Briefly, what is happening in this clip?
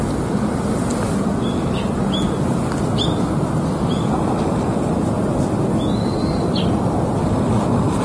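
Small birds chirping over steady outdoor background noise.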